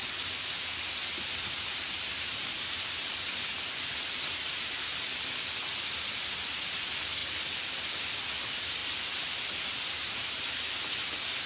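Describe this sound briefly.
Steady rain, an even hiss with a few faint ticks of drops.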